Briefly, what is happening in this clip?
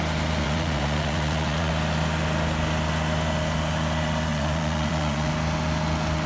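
McConnel Robocut tracked flail mower working under load, its engine and spinning flail head making a steady drone with a constant whine as it cuts rough grass.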